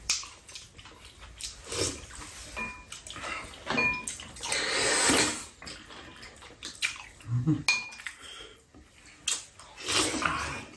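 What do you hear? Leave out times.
Two people eating stir-fried glass noodles: repeated slurping and chewing, with chopsticks clicking and clinking against a metal pan and bowls.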